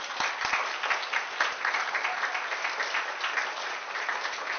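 Audience applauding, many hands clapping together, easing off near the end.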